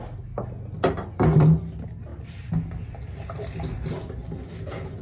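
A few knocks on a stainless-steel sink counter, the loudest about one and a half seconds in, then tap water running into the steel sink.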